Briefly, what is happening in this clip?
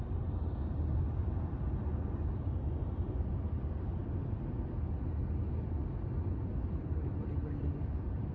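Steady low rumble of road and engine noise, heard from inside the cabin of a moving car.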